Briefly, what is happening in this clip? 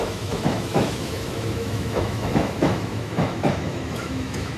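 Kintetsu 2050 series three-car field-chopper electric train pulling out of the station. Its wheels click over the rail joints, coming faster and louder as the cars pass, with the hum of its traction motors underneath.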